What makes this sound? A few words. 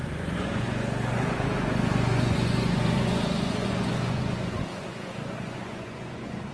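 vehicle engine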